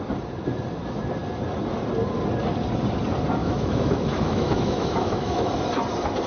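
BR Standard Class 5 steam locomotive and its coaches running into the platform and passing close by, wheels clicking over the rail joints, growing louder as it nears.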